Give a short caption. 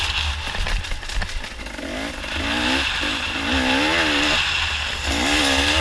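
Dirt bike engine revving up and down again and again as the rider works the throttle through the trail's turns, with heavy wind rumble on the helmet-mounted camera.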